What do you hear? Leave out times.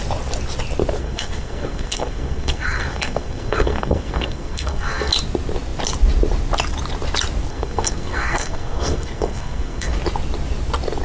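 Close-miked eating sounds: biting and chewing mouthfuls of mutton curry and rice eaten by hand, with many small clicks.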